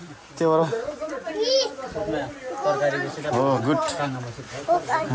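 Voices of several people, children among them, talking and calling out.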